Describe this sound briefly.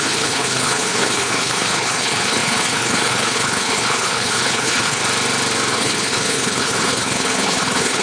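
Tecumseh vertical-shaft lawn mower engine running steadily at its governed speed.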